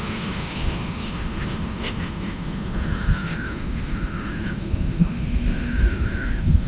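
Crows cawing several times in short runs, over a steady high hum of insects, with a brief sharp knock right at the start.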